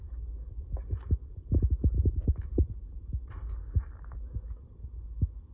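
Low rumble with irregular dull thumps from a phone microphone being handled and jostled as it is carried, the thumps bunching together around the middle.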